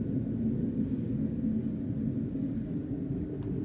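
Steady low mechanical hum with a rumble beneath it, unchanging throughout.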